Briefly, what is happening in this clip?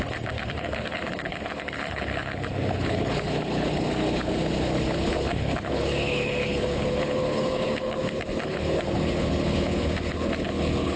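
Go-kart engine heard from on board, running loud and continuously, its revs falling off several times into corners and climbing again as the kart accelerates out.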